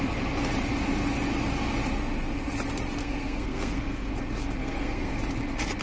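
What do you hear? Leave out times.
Steady rush of a 2014 Hyundai Grand i10's heater blower fan running, with the petrol engine idling underneath, heard from inside the cabin.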